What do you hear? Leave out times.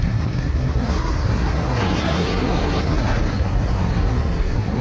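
Heavy wind buffeting the microphone of a skier moving fast downhill.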